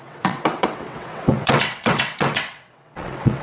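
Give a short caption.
Pneumatic F30 brad nailer firing brads into plywood: sharp shots in three quick clusters, about fifteen in all.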